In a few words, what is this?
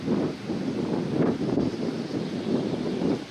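wind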